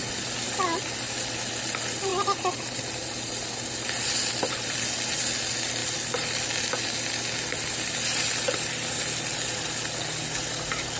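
Chicken breasts frying in a pan: a steady sizzle with scattered sharp pops from spattering fat.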